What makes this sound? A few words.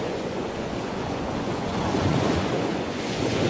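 ocean waves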